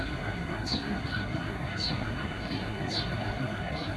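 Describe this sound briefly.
Steady low rumble of a diesel locomotive idling off in the rail yard.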